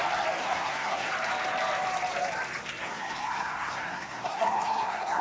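Crowd applauding and cheering, a dense steady clapping noise with shouting voices mixed in, easing off briefly a little past the middle.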